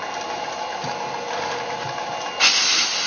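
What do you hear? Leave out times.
Drill press running with a steady hum while a countersink chamfers the tapped scope-base screw holes in a steel rifle receiver.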